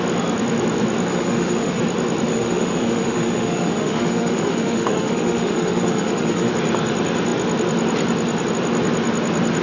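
Steady idling hum of an Amtrak passenger train standing at a station platform, running without change. A high, fast-pulsing whine sits over it, and a few faint ticks are heard in the middle.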